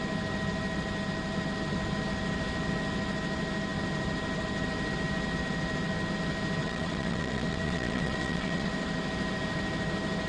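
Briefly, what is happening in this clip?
Steady helicopter engine and rotor noise heard from the filming aircraft, with several steady whining tones over a constant low drone.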